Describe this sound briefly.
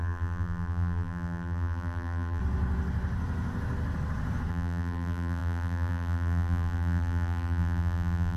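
Engine of a vintage bus running under way, heard from on board.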